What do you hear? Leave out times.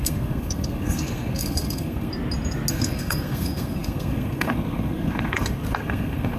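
Scattered light metallic clicks and taps as stainless bolts and a stanchion base plate are handled and fitted onto the deck, over a steady low rumble.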